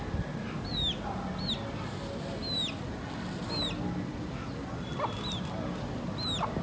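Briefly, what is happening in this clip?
Chickens clucking and calling softly while foraging.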